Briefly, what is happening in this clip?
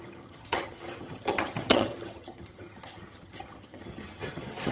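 Cardboard box being torn open by hand.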